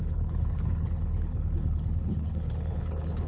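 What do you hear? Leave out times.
Evinrude 115 outboard motor idling, a steady low hum.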